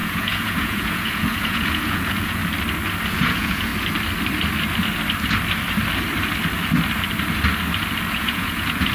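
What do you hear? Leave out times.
ROPA Maus 5 sugar beet cleaning loader at work: its engine running steadily under a continuous rattling clatter of beets tumbling through the pickup and cleaning rollers and up the conveyor into a truck, with now and then a louder knock.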